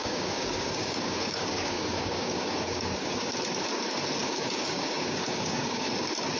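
Steady rain on window glass: an even hiss with frequent light ticks of drops striking the pane.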